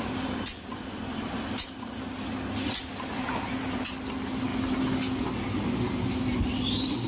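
Paper rewinding and laminating machine running with a steady hum and a sharp click about once a second. Near the end a motor whine rises steadily in pitch and the sound grows louder.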